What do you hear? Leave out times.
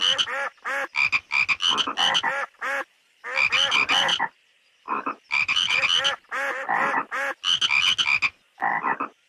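Frogs croaking in loud bursts of rapid, pulsed croaks, repeated again and again with abrupt short silences between them.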